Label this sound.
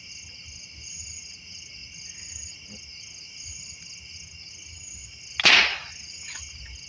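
air gun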